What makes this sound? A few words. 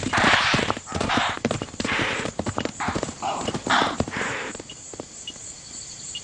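hooves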